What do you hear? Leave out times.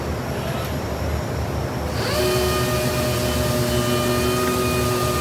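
COSMO robotic sanding cell at work: the robot arm's sanding head runs on a cabinet door with its vacuum dust extraction, a steady mechanical whine and hiss.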